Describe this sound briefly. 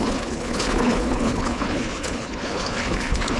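Mountain bike riding over a dirt trail: tyres rolling on dirt, with frequent knocks and rattles from the bike over bumps, and wind rumbling on the microphone.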